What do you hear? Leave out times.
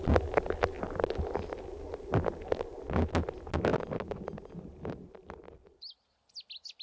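River current rushing and gurgling past a submerged camera, with many sharp clicks and knocks against the housing.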